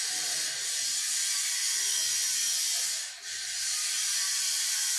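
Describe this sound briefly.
Steady high-pitched hiss of machine noise in a woodworking shop.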